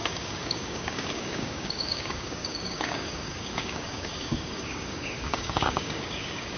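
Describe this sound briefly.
Rainforest ambience: a steady high-pitched insect drone with short, repeated high chirps, and occasional brief rustles and snaps in the vegetation.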